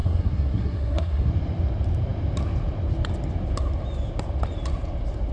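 A pickleball rally: paddles striking the plastic ball, and the ball bouncing on the hard court, as a string of sharp pops at irregular spacing, about eight in all. A steady low rumble runs underneath.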